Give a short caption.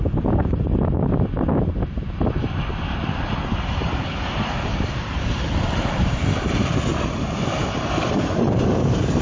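Jet engines of a Caribbean Airlines Boeing 737-800 on landing approach.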